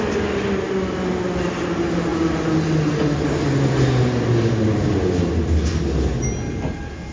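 Ezh3 metro train braking into a station, heard from inside the car: the traction motors' whine falls steadily in pitch as the train slows, over wheel and rail rumble. Everything dies away as it comes to a stop near the end.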